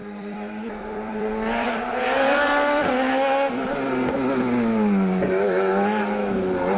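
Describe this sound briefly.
Open sports-prototype race car's engine revving hard and dropping again over and over as the car brakes and accelerates through cone chicanes.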